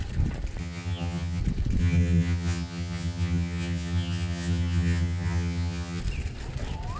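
Outdoor morning ambience: an uneven low rumble with faint, scattered bird chirps. Near the end comes a short rising call over a steady tone.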